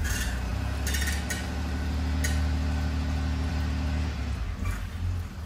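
A low steady mechanical hum that stops about four seconds in, with a few sharp clinks over it.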